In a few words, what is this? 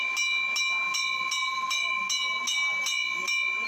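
bell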